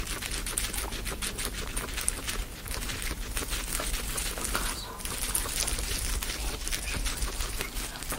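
Two guinea pigs chewing fresh leafy greens: a quiet, rapid, continuous patter of small crunching clicks as they munch through the leaves and stems, a little louder about six and a half seconds in.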